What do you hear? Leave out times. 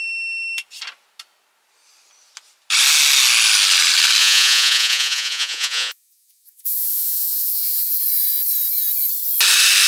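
Jigsaw cutting a curve into a solid wood worktop.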